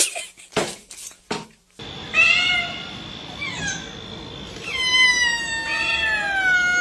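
A few sharp knocks, then a cat meowing: two short meows, then one long, drawn-out meow that slowly falls in pitch.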